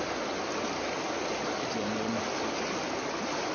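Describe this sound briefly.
A river running steadily: an even, unbroken rush of flowing water.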